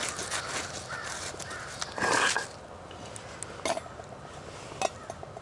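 Charred, water-doused campfire ashes and charcoal being stirred and broken up by hand and with a stick: a soft crunching and scraping. A single short, harsh, louder sound comes about two seconds in, followed by a few light clicks.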